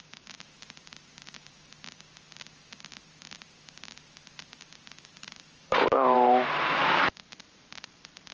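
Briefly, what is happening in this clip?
Voice transmissions on the aircraft radio, heard through the cockpit intercom.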